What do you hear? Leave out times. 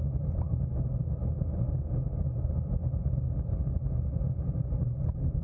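Steady low rumble of wind buffeting a bike-mounted camera's microphone as a road bicycle is ridden at race speed, with road noise beneath it.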